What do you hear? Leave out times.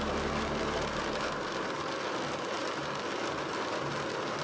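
Rain pattering on a car's windscreen and roof, heard from inside the car: a steady hiss of rain dotted with small drop ticks.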